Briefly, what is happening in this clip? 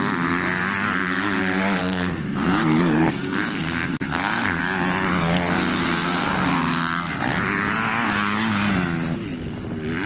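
Motocross bikes' engines revving hard as they race on a dirt track. The pitch rises and falls repeatedly with throttle and gear changes.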